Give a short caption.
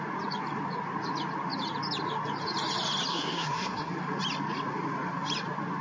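Sparrows chirping.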